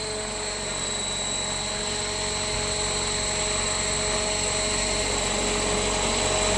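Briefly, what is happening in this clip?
Electric radio-controlled model helicopter (JetRanger scale body on T-Rex 600 mechanics with 690 mm rotor blades) spooling up.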